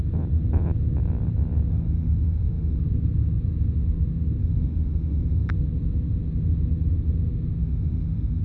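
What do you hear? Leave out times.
Airliner cabin noise in flight: the steady low drone of the wing-mounted turbofan engine and rushing airflow, heard inside the cabin.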